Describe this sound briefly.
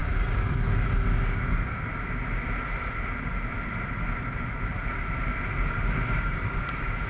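Go-kart engine running steadily under way, with wind rushing over the onboard microphone.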